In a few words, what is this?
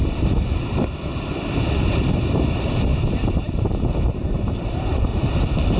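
wind and waves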